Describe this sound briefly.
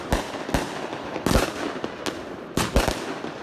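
Consumer fireworks firing a rapid string of shots.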